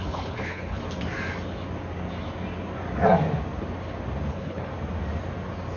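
Golden retrievers play-fighting, one giving a single short, loud bark-like yelp about three seconds in, with a couple of fainter short sounds earlier.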